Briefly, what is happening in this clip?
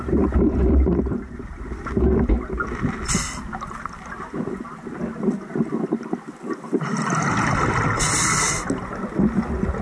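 Scuba diver breathing through a regulator underwater.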